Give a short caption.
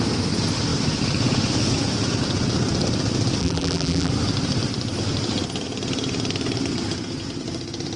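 Scooter and motorcycle engines running in dense, slow-moving traffic, heard up close from the seat of a scooter.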